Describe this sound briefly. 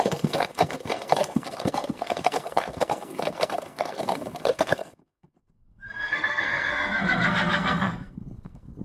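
Horses galloping.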